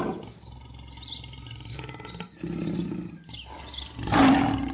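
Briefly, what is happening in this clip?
African lions roaring: a string of about eight loud calls, some long and some short, with birds chirping faintly in the background.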